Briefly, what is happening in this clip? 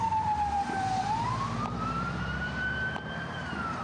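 Road traffic noise builds.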